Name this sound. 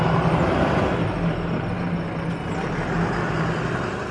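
bus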